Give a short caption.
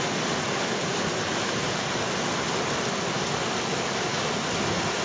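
Floodwater of the South Platte River rushing steadily over a submerged water break, churning into whitewater rapids.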